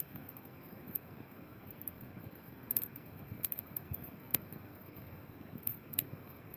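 Wood fire crackling: split logs burning with a faint steady rustle of flame and scattered sharp pops and crackles, the loudest clustered about two and a half, four, and five and a half seconds in.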